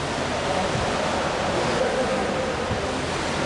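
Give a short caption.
Water splashing from water polo players swimming and contesting the ball in a pool, heard as an even rushing noise.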